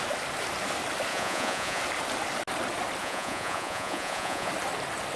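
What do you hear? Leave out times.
Steady rush of a flowing stream, an even wash of water noise that holds through a few brief breaks.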